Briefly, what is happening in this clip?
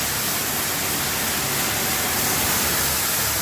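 High-pressure washer jet spraying against the steel mixer drum and frame of a ready-mix concrete truck, a loud, steady hiss of water, with a low engine hum underneath.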